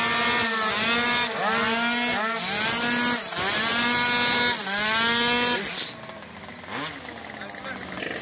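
Tuned two-stroke racing scooter engine revved hard at a high pitch. The note dips and climbs again about once a second, then drops away about five and a half seconds in, with one short rev after.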